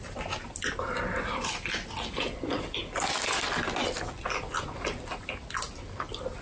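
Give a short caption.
Person chewing and biting food close to the microphone, faint, in a few short spells with small clicks between them.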